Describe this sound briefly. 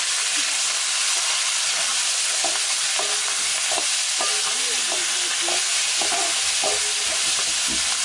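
Food sizzling and frying in a wok, with a steady hiss.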